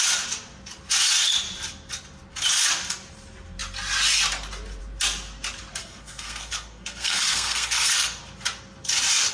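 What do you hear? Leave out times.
Curtain runners sliding and scraping along a curtain track as the curtain is taken down.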